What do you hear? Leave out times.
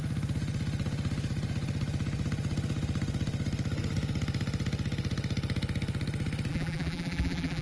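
Engine of a hand tractor with cage wheels, running steadily as it works through a flooded rice paddy.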